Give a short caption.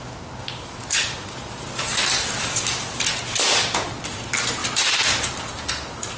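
Foil tape being pulled off the roll, torn and pressed down along the seams between the panels: irregular crackling and rustling strips of noise.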